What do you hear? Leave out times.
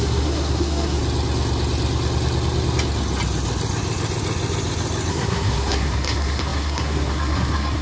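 1962 Dodge D500 truck engine running steadily at idle while its hydraulic knuckle boom is worked.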